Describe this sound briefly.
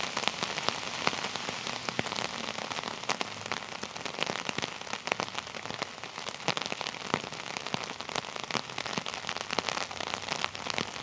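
Torrential rain falling steadily, with many separate drop hits close to the microphone.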